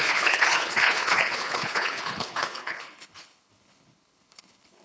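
Congregation applauding, the clapping dying away about three seconds in.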